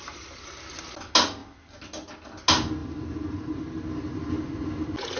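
Kitchen sounds: a tap running faintly into a stainless steel bowl in the sink, then two sharp knocks about a second and a half apart, then a steady low hum for about two seconds.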